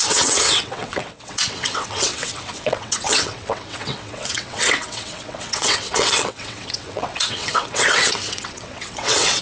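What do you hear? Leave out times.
Close-miked eating sounds of a person chewing and biting braised pork belly and chili peppers: irregular wet smacks and crunches, with a few louder bouts.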